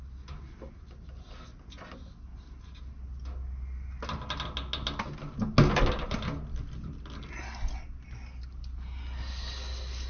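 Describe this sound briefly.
Clicks, taps and scrapes of CPVC pipe fittings and hand tools being handled on top of a water heater.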